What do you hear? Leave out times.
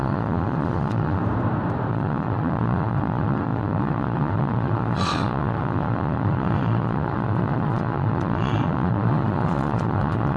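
Steady road and engine noise of a car driving through a road tunnel, heard from inside the cabin, with a constant low hum.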